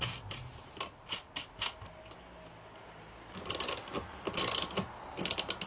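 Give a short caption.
Socket ratchet wrench clicking as a nut is run down onto a busbar terminal stud.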